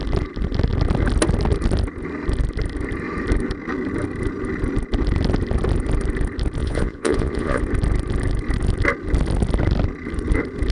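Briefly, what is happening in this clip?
Heavy wind buffeting on the microphone of a handlebar-mounted camera riding along a paved street, over a steady rolling rumble from the wheels.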